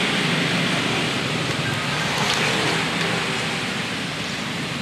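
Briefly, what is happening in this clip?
Road traffic running past, a steady wash of engines and tyres that swells and eases as vehicles go by.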